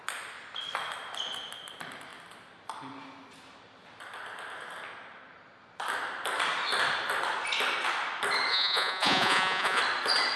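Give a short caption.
Table tennis rallies: a celluloid ball struck by rubber-faced paddles and bouncing on the table, each contact a sharp click with a short ringing ping. The hits come in quick runs with a quieter stretch between points.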